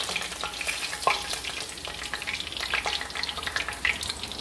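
About a quarter inch of hot vegetable oil crackling and popping in a cast iron skillet as fried chicken pieces are lifted out with tongs, with one sharper click a little over a second in.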